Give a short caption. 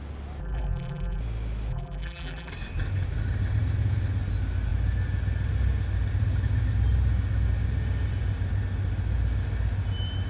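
Rock crawler's engine running as the buggy climbs a rock ledge.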